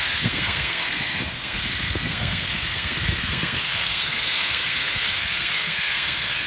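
Steam locomotive 3642, a New South Wales C36 class 4-6-0, venting steam with a loud, steady hiss as it stands at the platform.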